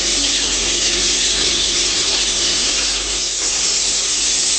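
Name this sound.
frying pan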